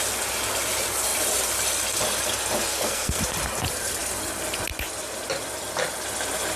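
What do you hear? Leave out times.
Tomato-masala puree sizzling in hot mustard oil in an aluminium pressure cooker on high flame.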